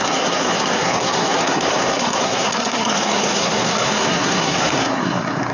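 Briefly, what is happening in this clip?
Small electric gear motor driving the wooden drum and wooden feed screw of a home-built phonautograph, a steady mechanical whirring and grinding.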